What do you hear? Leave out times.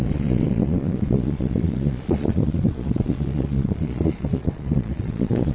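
Wind buffeting the microphone in loud, uneven gusts.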